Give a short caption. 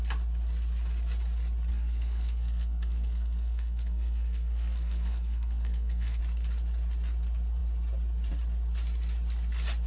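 Clear plastic bags crinkling and rustling in bursts as foam model-plane parts are taken out of them, over a steady low hum that is the loudest sound throughout.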